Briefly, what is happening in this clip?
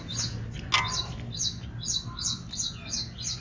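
A few sharp clicks as a knife cracks egg shells.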